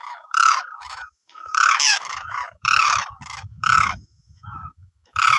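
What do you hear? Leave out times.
A flock of demoiselle cranes calling.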